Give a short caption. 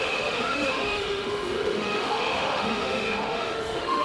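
A room full of children talking and calling out over one another.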